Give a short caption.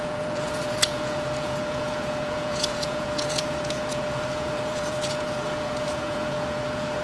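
Pocket knife whittling a wood block, with short, sharp slicing sounds at irregular intervals as chips are cut away, over a steady background hum with a constant whine.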